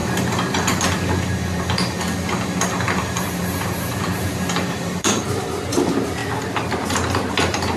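Metalworking shop machinery: a steady low motor hum with scattered metal clicks and knocks, and a sharper knock about five seconds in.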